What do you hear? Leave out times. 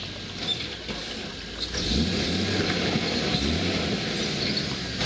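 Jeep YJ rock crawler's engine running at low revs.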